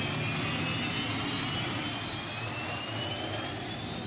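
Helicopter turbine engine in a hydroplane racing boat starting up: a steady rush of jet noise with several whining tones that slowly rise in pitch as it spools up.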